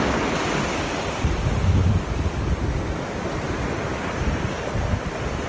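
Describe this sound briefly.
Ocean surf breaking and its foam washing up the shore.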